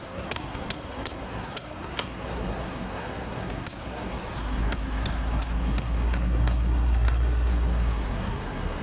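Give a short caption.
Metal tent pegs being hammered into the ground.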